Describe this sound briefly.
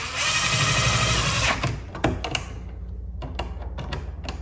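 Cordless drill driving a switch's mounting screw into a plastic electrical box.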